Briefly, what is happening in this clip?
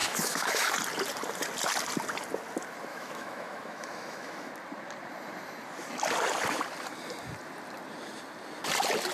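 Splashing in shallow river water around a landed huchen (Danube salmon), in bursts.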